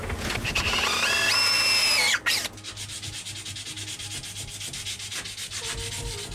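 Rubbing and sanding on wood by hand. A rising squeal runs through the louder first part and stops abruptly about two and a half seconds in, followed by quieter, steady rubbing.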